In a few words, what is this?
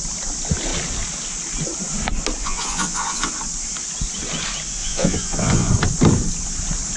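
canoe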